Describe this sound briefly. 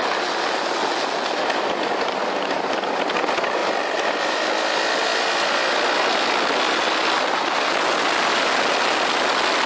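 Motorcycle riding along a road: a steady rush of wind and road noise with the engine running underneath, heard from a handlebar-mounted camera.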